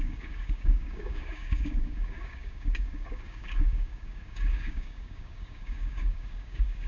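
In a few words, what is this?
footsteps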